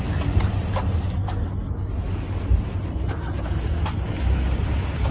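Steady low rumble of distant road traffic, with a few light, irregular taps of footsteps on paving stones.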